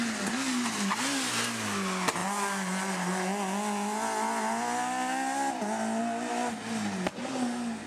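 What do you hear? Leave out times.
Rally car engines racing through hairpins one after another, revving hard and dropping through gear changes, with tyres squealing; a Peugeot 205 comes first.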